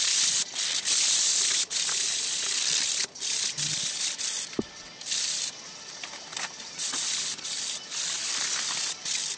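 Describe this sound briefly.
Sandpaper rubbed by hand over a metal plate in quick, uneven rasping strokes.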